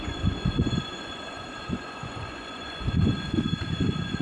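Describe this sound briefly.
A set of coupled VL10U and VL11 electric locomotives running light past.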